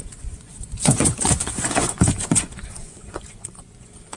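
A quick run of knocks and thumps aboard a small fishing boat starting about a second in and lasting under two seconds, followed by a few faint clicks.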